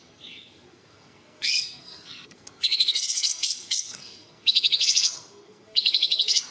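Caged cucak cungkok songbird singing: a sharp falling call, then three rough, rapid rattling trills, each under a second long, the 'tembakan' bursts prized by bird keepers.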